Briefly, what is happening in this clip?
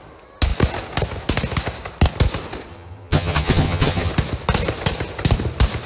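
Firecrackers packed inside a burning Ravana effigy going off in a long, dense chain of rapid bangs and crackles.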